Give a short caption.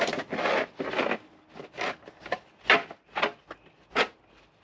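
A stiff inner wall panel being pushed and worked into a soft bag: irregular rustling, scraping and crackling of the panel and bag fabric, with sharp clicks.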